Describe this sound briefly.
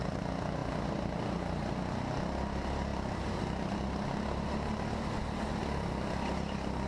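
Go-kart engine running steadily at speed, heard from on board, with other karts' engines around it on the track.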